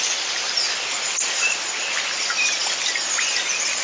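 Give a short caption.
Outdoor ambience of insects chirping steadily, with scattered short bird chirps.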